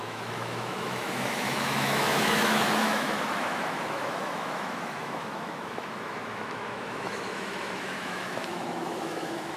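A car driving past on the road: its tyre and engine noise swells to a peak about two and a half seconds in, then slowly fades.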